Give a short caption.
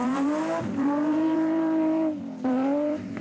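Rally car engines revving hard as the cars pass on a gravel stage, among them a BMW E30, the pitch climbing and dropping again and again with gear changes and lifts.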